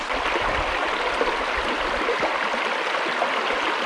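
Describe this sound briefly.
Shallow rocky stream running over stones: a steady rush of water.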